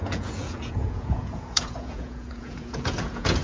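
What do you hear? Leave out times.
A door being opened and let shut: a few separate clicks and knocks.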